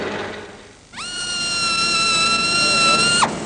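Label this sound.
pneumatic drill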